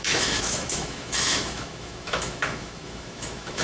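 Light clicks and taps of a plastic-and-metal 2.5-inch SSD mounting sled being handled and pressed into place on the back panel of a PC case. There are about ten sharp clicks, irregularly spaced, with a brief scrape about one and a half seconds in.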